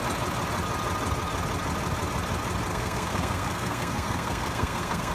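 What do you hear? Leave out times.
Diesel engine of a Morbark 1300A tub grinder running steadily at idle, with a steady high whine over the engine note.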